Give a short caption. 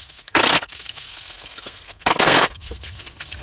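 Body hammer striking the welded seam of a sheet-steel truck door bottom over a dolly, planishing the weld flat: sharp metallic blows in irregular groups, some in quick runs.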